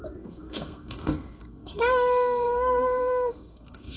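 Rubber balloon squealing as air escapes through its stretched neck: one steady, level-pitched squeal lasting about a second and a half, starting about two seconds in, after a few short clicks.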